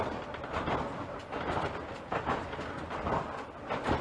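Kambara Railway Moha 41 electric railcar running along the line, heard from inside at the front of the car: a steady running rumble with the wheels clacking over the rail joints roughly once a second.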